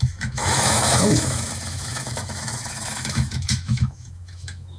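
Tyco HO-scale ALCO Century 430 model locomotive's PowerTorq motor and gears whirring as it runs along the track, with a few clicks. The motor is louder for about the first second and a half, then settles to a steady hum; it shows some stiction from sitting a while.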